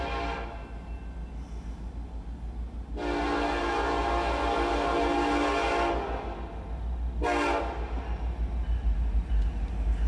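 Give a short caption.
Union Pacific freight locomotive's multi-note air horn sounding the grade-crossing signal.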